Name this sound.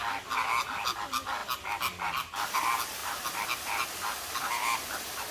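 flamingo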